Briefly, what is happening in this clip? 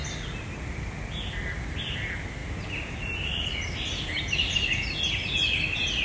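Several songbirds singing together in forest, with overlapping trills and chirps.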